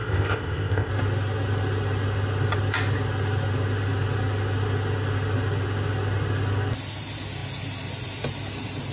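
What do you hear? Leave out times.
Steady hiss of steam from a pressure cooker cooking beans and ribs under pressure.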